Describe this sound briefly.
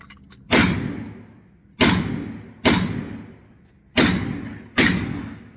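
Gunshots echoing in an indoor shooting range: seven single shots at uneven intervals, each a sharp crack with a long ringing tail, fired by other shooters on the range.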